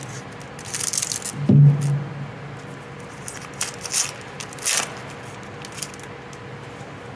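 A foil booster-pack wrapper is cut with scissors and torn open, with crinkling of the foil. There is a soft thump just before one and a half seconds in, which is the loudest sound, and two short sharp crinkles a couple of seconds later.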